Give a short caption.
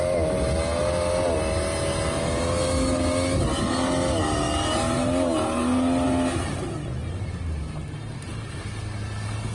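Jeep Grand Cherokee engine working hard under load as the 4x4 pushes through deep mud ruts, its revs rising and dipping repeatedly with the throttle.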